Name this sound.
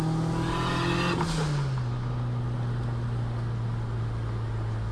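car engine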